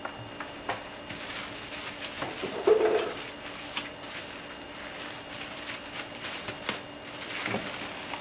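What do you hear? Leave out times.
Cardboard box and foam packing being handled as a boxed plasma cutter is pulled out: scattered rustles, scrapes and knocks.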